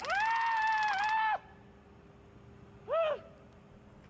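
A person's long, high-pitched 'ooooh', swooping up at the start and dropping off at the end. A second, short 'ooh' follows about three seconds in.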